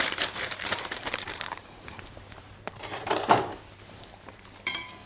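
Plastic vacuum-seal bag crinkling and rustling as it is handled and turned over. The crinkling is busiest in the first second and a half, then dies down to faint handling noise.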